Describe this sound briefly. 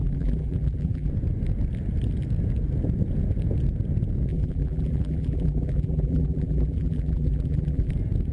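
Wind noise buffeting the microphone of a bicycle-mounted camera, with tyres hissing on a wet road.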